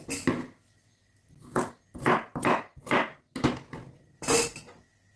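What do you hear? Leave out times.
Kitchen knife chopping a carrot into chunks on a wooden cutting board: about a dozen short, sharp knocks at an uneven pace.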